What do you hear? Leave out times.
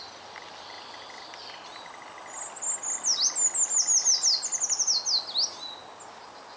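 Treecreeper singing.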